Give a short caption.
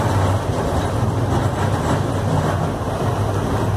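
Passenger express train pulling out of a station, heard from aboard a coach: a steady low rumble and hum of the running gear.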